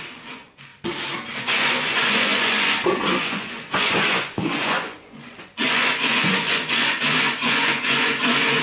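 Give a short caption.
Steel plastering trowel scraping wet plaster mix across a hawk and the wall in repeated strokes.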